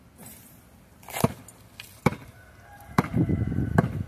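A basketball bouncing on asphalt: a few sharp, loud thuds roughly a second apart, with a low rumble building under them near the end.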